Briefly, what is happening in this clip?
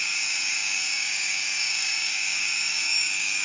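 High-speed handheld rotary tool with a small abrasive drum bit grinding rust off the cast-metal parts of an old hacksaw frame: a steady high-pitched whine.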